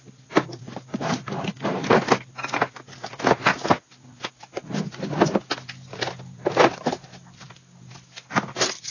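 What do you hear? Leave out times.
Cosmetic bottles, tubes and plastic containers clicking and knocking as they are set down and sorted into vanity drawers, in irregular bursts.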